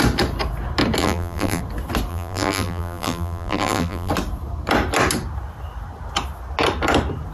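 A 10 mm wrench tightening the bolt on the battery cable's terminal, making a run of irregular sharp metal clicks, with the loudest a little past the middle and near the end.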